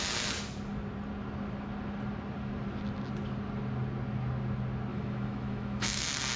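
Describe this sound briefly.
Electric arc welding a steel hook onto thin steel tubing: two runs of sizzling arc crackle.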